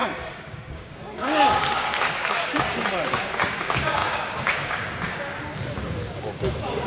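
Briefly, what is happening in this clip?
Basketball game in a gym: the ball bouncing on the hardwood court and sneakers squeaking, under steady crowd chatter and shouting that echoes around the hall.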